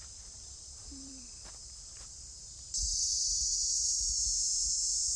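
Insects shrilling in a steady high drone with no words over it, getting much louder about two and a half seconds in.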